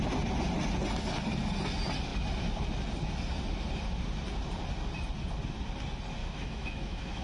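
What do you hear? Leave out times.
Container freight train's wheels and wagons rumbling and clattering over the rails as the guard's van at its tail passes close and draws away.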